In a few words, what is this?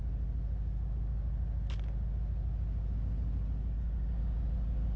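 engine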